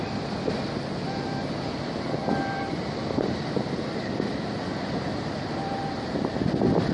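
Wind buffeting the microphone in short gusts, heaviest near the end, over a steady low rumble from a large container ship and the tugboat working alongside it on choppy harbour water.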